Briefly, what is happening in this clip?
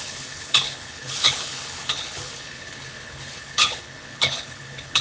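Metal spatula stirring and tossing marrow, minced pork and glass noodles in a wok over a sizzle.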